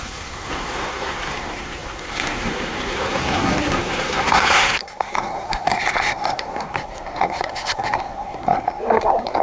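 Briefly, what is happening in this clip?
Small sea waves washing in over rounded boulders and pebbles at the water's edge.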